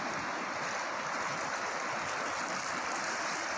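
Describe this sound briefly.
Steady rush of flowing river water.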